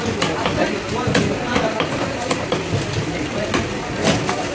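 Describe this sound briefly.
Large knife chopping and cutting through a rohu fish on a wooden log chopping block: sharp, irregular knocks of the blade into the wood, over indistinct voices.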